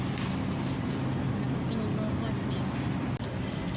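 Grocery store ambience: indistinct voices of other shoppers over a steady low hum, with a thin plastic produce bag crinkling in the first second or so.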